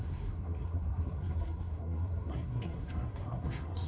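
Steady low rumble of a moving passenger train heard from inside the carriage, with a faint steady whine above it. A voice talks briefly over it near the end.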